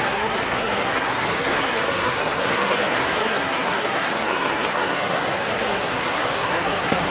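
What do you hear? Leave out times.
Steady rush of a shallow river running over rocky riffles.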